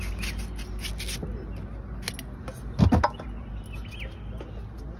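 Knife slicing and scraping through a raw green mango, in faint scrapes and clicks, with one dull thud about two and a half seconds in as a mango half drops into the steel bowl.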